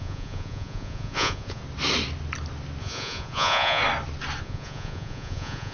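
A man's breathy exhalations and sighs, a few short ones and one longer, louder sigh about three and a half seconds in, over a low steady hum; an exasperated sigh.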